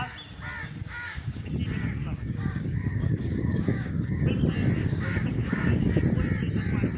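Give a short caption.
Crows cawing repeatedly, over a steady low rumble.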